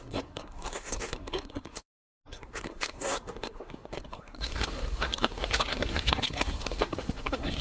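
Close-miked eating sounds of ice cream bars: irregular crunching bites and chewing, broken by a brief silence about one and a half seconds in, then denser and steadier crunching from about four and a half seconds in.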